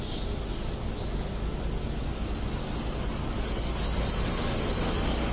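A small bird calling in a quick series of short high notes, about five a second, for a couple of seconds midway, with a couple of faint chirps near the start, over a steady low outdoor background rumble.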